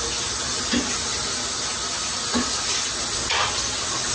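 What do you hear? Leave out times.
Wooden spoon stirring and scraping clam adobo in a stainless steel pan, with many sharp knocks of the spoon against the pan over a steady sizzle of frying.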